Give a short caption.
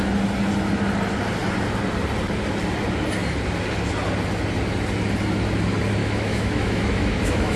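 Busy city street ambience: passers-by talking over a steady low hum of traffic.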